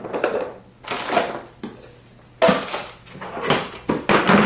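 Plastic storage tote being packed: containers knocked and shuffled about inside the plastic bin, then its plastic lid handled near the end, in a series of short clattering, rustling bursts with quieter gaps between.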